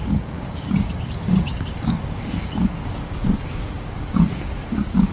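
Pigs grunting: a string of short, low grunts, about one every half second to a second. Faint bird chirps sound higher up.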